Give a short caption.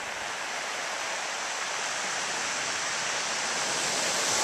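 Small waves breaking and washing up a pebble beach.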